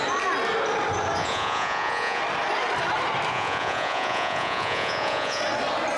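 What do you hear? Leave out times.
Basketball dribbling and bouncing on a hardwood gym floor during live play, short knocks recurring throughout, over indistinct voices of players and spectators, all echoing in a large gymnasium.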